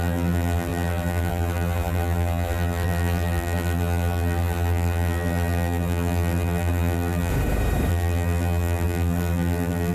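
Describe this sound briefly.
Helicopter cabin noise during descent: a steady deep rotor and engine drone with a thin, steady high whine over it, heard from inside the cabin.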